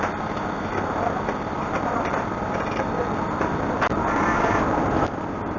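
UDM-2216 three-axis CNC machining centre milling a steel mold core: a loud, steady machining noise, a little louder for about a second near the end.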